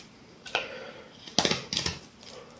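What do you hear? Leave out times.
Jakt Kit KNV 2 knife shaving a wooden stick, a series of short, faint scraping cuts at irregular intervals.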